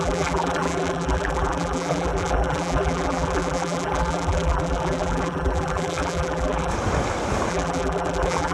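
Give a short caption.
Sea waves breaking and washing over a rocky shore in a steady surf.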